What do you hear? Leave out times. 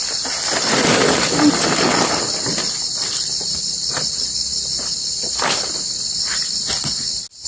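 A steady, high-pitched drone of insects in the forest. Over it come scattered snaps and rustles as leaves and fruit clusters are handled.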